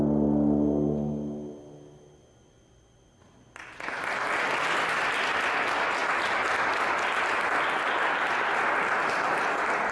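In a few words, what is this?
applause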